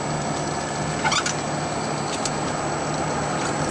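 Steady low hum and rumble of a car's engine and tyres, heard from inside the cabin while driving slowly. A brief sharp click comes about one and a half seconds in.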